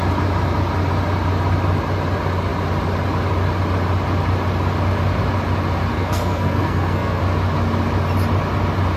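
Heavy diesel engine running steadily with an even low drone.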